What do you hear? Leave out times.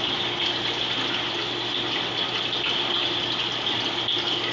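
Saltwater aquarium's water circulation: a steady trickling gush of water with many small crackling pops, over a faint steady hum.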